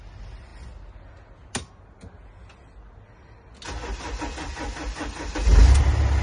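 Mercedes-Benz Sprinter van's engine being started with a newly fitted battery: a click about one and a half seconds in, then the starter cranks for about two seconds and the engine catches and runs loudly, starting on the first try.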